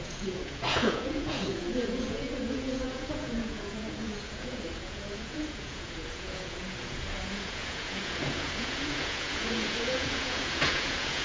Каптаруны, Беларусь - Mikhail Gulin
Mihail Hulin, straight out of sauna, poors a bucket of water over himself.
Night. Crickets. Approving voices.
collection of Kaptarunian Soundscape Museum